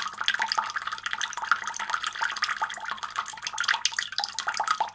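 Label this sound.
water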